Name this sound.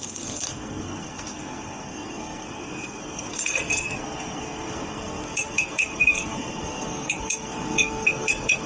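arc welding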